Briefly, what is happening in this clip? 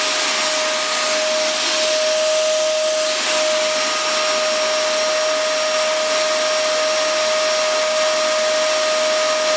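Vacuum cleaner running with a steady whine, its bare hose drawing suction over a cat's fur.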